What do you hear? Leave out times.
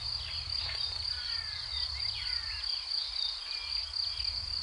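Outdoor ambience at the nest microphone: a continuous high-pitched pulsing buzz, typical of insects such as crickets, with short bird chirps scattered throughout and a low wind rumble underneath.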